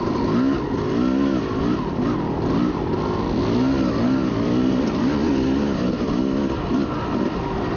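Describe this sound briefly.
Off-road dirt bike engine heard close up from the bike while racing a woods trail, its revs rising and falling constantly with the throttle.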